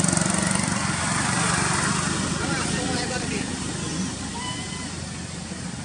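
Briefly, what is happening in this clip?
Passing road traffic.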